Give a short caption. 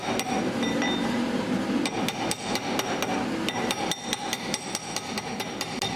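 Small hammer tapping a metal ring on a rod and anvil.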